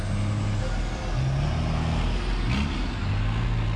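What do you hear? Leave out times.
Pickup truck engine running as the truck rolls slowly, its pitch climbing and dropping back several times as it is revved and eased off.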